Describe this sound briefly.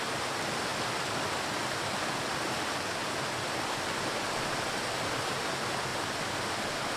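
Waterfall cascading down a rocky, stepped rock face: a steady, unchanging rush of falling and splashing water.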